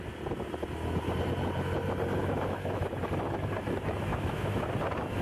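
Motorcycle engine running at road speed, a little louder after about half a second in, with wind buffeting the microphone.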